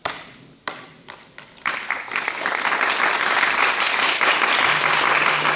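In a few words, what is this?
applause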